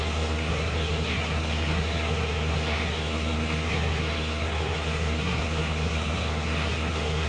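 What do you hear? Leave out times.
Watermaster amphibious dredger's diesel engine running steadily under load while its pump throws dredged mud out through the discharge pipe.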